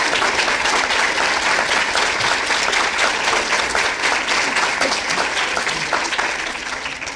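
Audience applauding, a dense patter of many hands clapping that thins and fades out near the end.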